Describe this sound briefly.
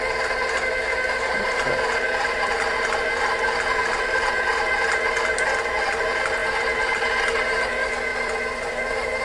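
Professional stand mixer running with a steady motor whine, its wire whip beating softened butter in the stainless steel bowl.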